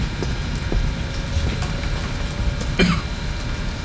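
A single cough about three seconds in, over a low steady room hum with a few faint taps.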